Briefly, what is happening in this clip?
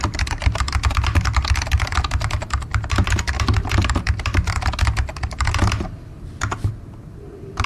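Fast typing on a custom 60% keyboard with vintage SKCM salmon Alps switches, dry-lubed, under AEK-II keycaps in a plastic GH60 case. Rapid runs of key clicks come in bursts with short pauses.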